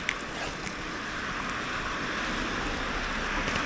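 Steady rush of wind over the microphone, mixed with road and tyre noise from an e-bike being ridden.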